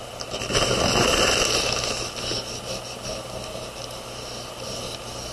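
Paper towel rubbing over chalk pastel on drawing paper to blend the colours, a soft scratchy rubbing for about two seconds that then fades to faint handling.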